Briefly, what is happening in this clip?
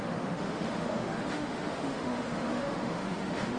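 Steady hiss of steam from a standing Darjeeling Himalayan Railway B-class saddle-tank steam locomotive.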